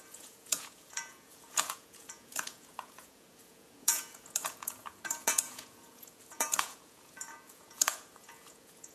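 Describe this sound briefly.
Chopsticks and a metal spoon tossing salad in a stainless steel bowl: irregular clinks against the bowl, about a dozen, several ringing briefly.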